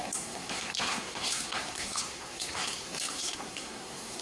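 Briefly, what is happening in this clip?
Close-miked eating by hand: chewing, wet mouth clicks and smacks, and fingers working rice and fish curry on a steel plate, heard as many scattered sharp clicks. A faint steady hum runs underneath.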